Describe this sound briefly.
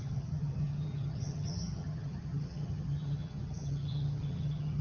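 Outdoor tree-canopy ambience.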